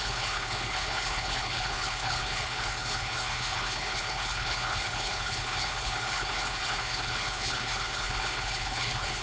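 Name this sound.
background hum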